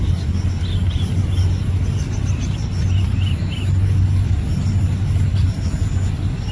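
Outdoor ambience: a steady low hum under a constant hiss of background noise, with short high chirps in small clusters about half a second in, around two and a half to three and a half seconds in, and again near the end.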